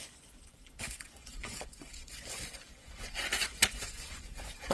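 Footsteps crunching and scraping on loose stony ground, with scattered clicks of small stones and one sharp click about four seconds in, over a low rumble.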